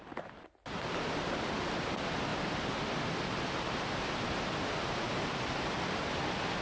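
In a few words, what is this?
water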